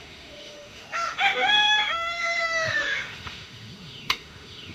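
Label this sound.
rooster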